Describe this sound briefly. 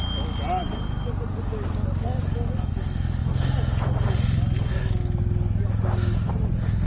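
Wind rushing over a camera microphone on a moving bicycle, loud with a heavy low rumble.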